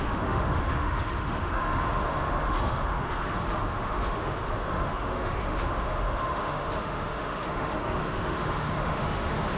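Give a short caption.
Wind rushing over the microphone of an action camera on a moving bike, with steady low road rumble.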